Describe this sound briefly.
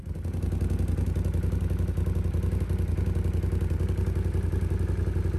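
Can-Am Renegade ATV's V-twin engine idling through a Big Gun EVO U Series exhaust.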